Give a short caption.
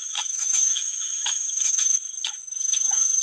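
Steady high-pitched insect buzzing, like crickets, with many short chirps and clicks scattered over it.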